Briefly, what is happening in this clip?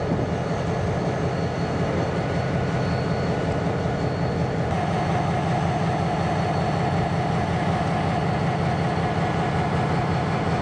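Diesel-hauled freight train running, a steady heavy sound with a low engine tone under it.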